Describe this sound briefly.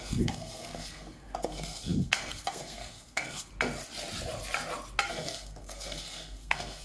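Wooden spoon stirring and scraping raw rice grains in hot oil in a pot, with a light sizzle.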